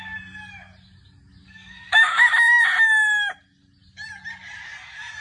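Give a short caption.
Gamefowl roosters crowing.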